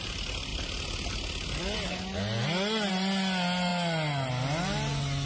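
Chainsaw engine running as firefighters cut up a fallen tree, its pitch rising and dipping as it is revved into the wood. It comes in about one and a half seconds in, after a steady rushing noise.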